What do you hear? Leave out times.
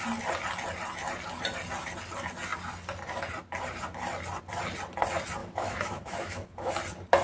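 A metal spoon stirring thick, wet mashed squash in a stainless steel pot, scraping through the mixture and clicking against the pot.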